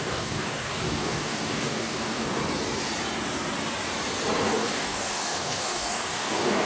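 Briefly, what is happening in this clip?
High-pressure washer jet hissing steadily as it sprays the truck cab's panels, rinsing off the snow foam, with a few brief louder swells.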